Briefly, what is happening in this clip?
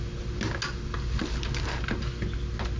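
Hands handling small plastic parts and wiring while fitting them onto a motorcycle: scattered, irregular light clicks and taps over a steady low hum.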